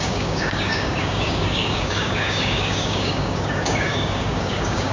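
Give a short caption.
Birds chirping and twittering in a garden over a steady outdoor background hiss, with three brief clicks spread through it.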